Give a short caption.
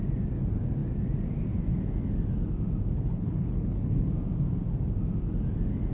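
A steady low rumbling drone.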